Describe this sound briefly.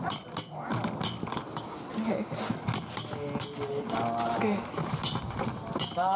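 Young people's voices talking indistinctly in short bursts, mixed with many sharp clicks and knocks scattered throughout.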